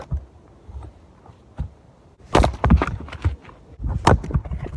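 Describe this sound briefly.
Splitting maul chopping into a log.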